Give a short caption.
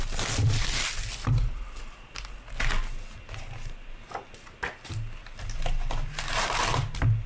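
Paper and plastic packaging being torn and crinkled as a sealed box of Upper Deck hockey cards is opened and its foil packs are pulled out and ripped open. It comes as a string of short sharp rips and rustles.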